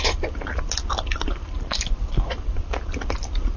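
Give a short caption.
Close-miked eating of soft bread: many small wet clicks of biting and chewing.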